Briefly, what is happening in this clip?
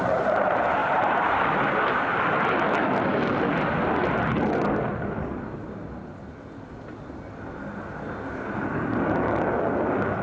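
Jet roar of the JF-17 Thunder's single Klimov RD-93 turbofan as the fighter flies display manoeuvres overhead.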